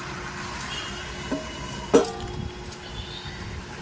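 Steady rain falling, an even hiss, with a sharp knock about two seconds in.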